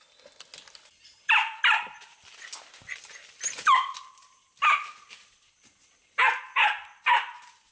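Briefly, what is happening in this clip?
An animal barking.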